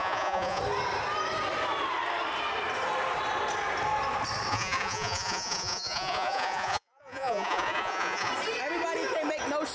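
Basketball being dribbled and bounced on a hardwood gym court, under the steady noise of players' and spectators' voices shouting in the hall. The sound cuts out abruptly about six and a half seconds in and swells back within half a second.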